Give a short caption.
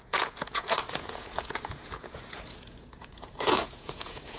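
Plastic bubble wrap rustling and crinkling as hands unwrap a package, with many sharp crackles.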